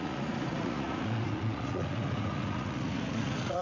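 Small petrol engine of a utility vehicle running steadily close by, cutting off sharply near the end; a voice starts just as it stops.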